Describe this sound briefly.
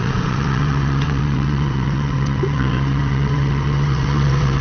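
Suzuki DRZ400SM's single-cylinder engine with a Lextek carbon exhaust, running while the bike is ridden at low road speed.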